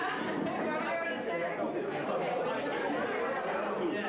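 Several people talking at once in a room, with overlapping chatter and no single clear voice.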